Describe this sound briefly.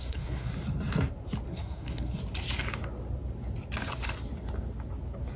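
Origami paper being folded and creased by hand.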